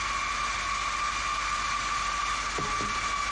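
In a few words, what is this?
static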